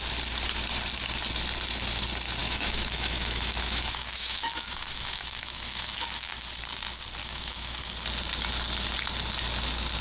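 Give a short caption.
Pork neck steak and sliced vegetables sizzling in oil in a frying pan, a steady hiss with a few light clicks of metal tongs, one ringing briefly.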